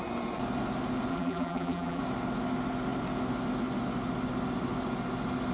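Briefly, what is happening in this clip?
Northern Ireland Railways Class 4000 diesel multiple unit drawing into the platform and standing with its underfloor diesel engines idling: a steady hum with a thin high whine.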